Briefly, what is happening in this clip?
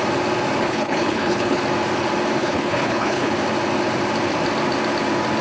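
1943 Brown & Sharpe No. 2 Plain milling machine running steadily, its horizontally swung head milling a block of aluminum, with a steady whine over the running noise.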